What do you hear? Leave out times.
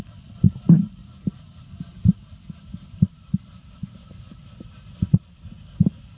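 Muffled underwater sound of a toy speedboat running overhead, heard through a submerged camera: a low steady hum with irregular dull knocks.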